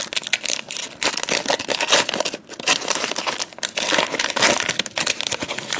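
Foil trading-card booster-pack wrapper crinkling as it is gripped and torn open by hand: a dense, irregular run of sharp crackles.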